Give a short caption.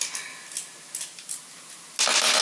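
Scattered metallic clicks and clinks of a metal Beyblade spinning top being picked up and handled.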